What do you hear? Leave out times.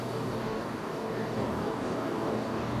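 Class 170 Turbostar diesel multiple unit running slowly into the platform.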